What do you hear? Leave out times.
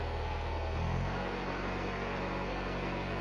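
Narrowboat's inboard diesel engine running under way. Its note steps to a new speed several times as the throttle is changed.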